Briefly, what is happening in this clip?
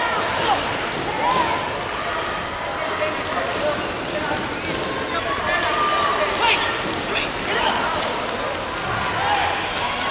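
Voices calling out in a large hall over a taekwondo sparring bout, with scattered thuds of kicks and feet on the mat.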